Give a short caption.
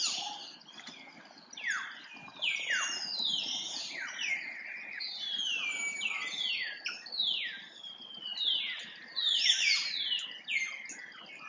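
Animal calls: many short, high chirps or squeals, each falling quickly in pitch, overlapping almost without pause.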